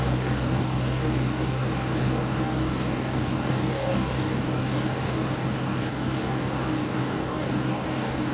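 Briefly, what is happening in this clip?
Steady low drone of a diesel limited-express train running at speed, heard inside the lead car behind the driver's cab, with a constant hum and a faint wash of running noise.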